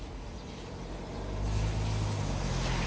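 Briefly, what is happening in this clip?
A car driving past on the street: engine hum and tyre hiss build up.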